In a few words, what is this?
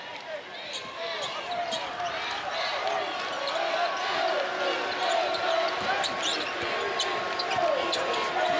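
crowd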